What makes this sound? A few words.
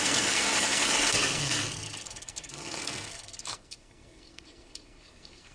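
electric motor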